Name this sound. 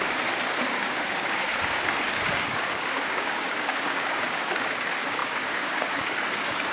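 waterfall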